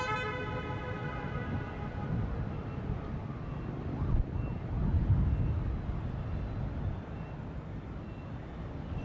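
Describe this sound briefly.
Several motorcade escort sirens wail together, rising and falling, over busy street traffic.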